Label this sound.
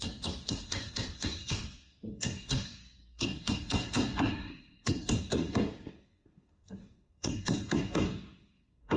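hammer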